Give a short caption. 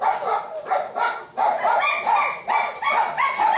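Several dogs barking together.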